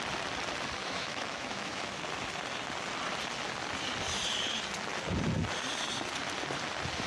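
Steady heavy rain falling on wet stone paving, with a brief low thump a little over four and a half seconds in.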